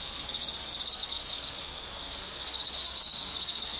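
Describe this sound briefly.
Chorus of singing insects.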